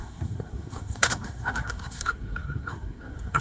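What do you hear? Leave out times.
Handling noise from a plastic blower housing and its nylon strap and plastic buckle: scattered clicks, taps and scrapes.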